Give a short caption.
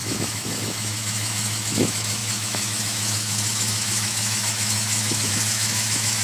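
Bored 428 cubic-inch V8 of a 1969 Ford F-250, breathing through headers and a Magnaflow exhaust, idling steadily.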